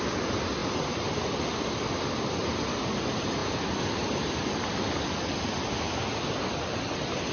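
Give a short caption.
Steady rush of whitewater as a fast river pours over rocks and stonework in rapids.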